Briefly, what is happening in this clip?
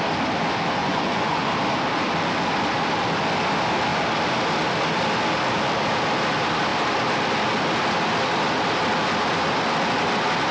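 Long hanging strings of firecrackers going off in one loud, unbroken, dense crackle.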